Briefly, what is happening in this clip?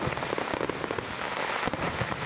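Fireworks display from barges on a lake: a dense, continuous barrage of overlapping bangs and crackling from shells bursting in the air and low over the water, with a couple of brief lulls.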